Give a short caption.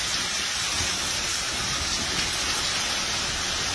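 Hurricane wind and heavy rain: a steady rushing noise with a deep low rumble underneath and a few brief louder gusts.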